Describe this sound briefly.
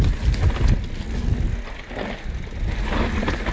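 Orange P7 steel hardtail mountain bike ridden fast down a rough dirt trail: a continuous heavy rumble of tyres over dirt and roots, broken by frequent sharp clicks and rattles from the bike over bumps.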